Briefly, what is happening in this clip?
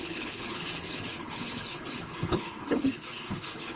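A cloth rag rubbing back and forth over wooden boards in long scratchy strokes, with a few sharp knocks as the boards are handled and set down on the workbench.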